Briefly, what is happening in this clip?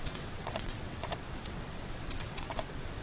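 Light clicking at a computer, from mouse buttons and keys, irregular and often in quick pairs, over a faint steady hiss.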